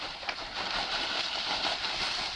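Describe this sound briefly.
Aluminium foil reacting with caustic soda solution, fizzing and crackling steadily with many rapid ticks as hydrogen bubbles off, vigorous enough that it is close to spilling over.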